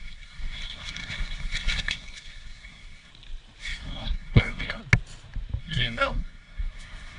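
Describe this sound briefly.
Surf washing over a shingle beach, with wind rumbling on the microphone and scattered knocks. There is splashing as a hooked sea bass is grabbed out of the breaking waves.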